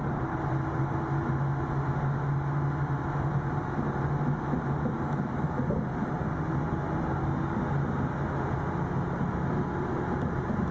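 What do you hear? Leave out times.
Diesel engine of a Metrowagonmash 81-731 (MÁV class 6341) diesel railcar working under load as the train accelerates. It is a steady low drone that grows gradually louder.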